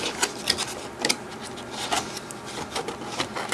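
A cardboard box being opened and handled by hand: scattered light clicks, taps and rustles of the flaps and packaging, the sharpest about a third of half a second in.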